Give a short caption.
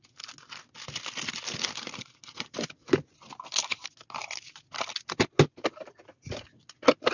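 Clear plastic packaging bags crinkling and rustling in the hands as small items are bagged.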